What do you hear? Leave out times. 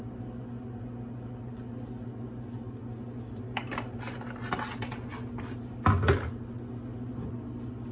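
Steady electrical hum of a running kitchen appliance or fan.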